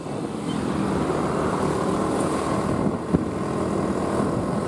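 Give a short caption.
Steady noise of a motor vehicle under way on the road, engine and road noise rising and falling a little.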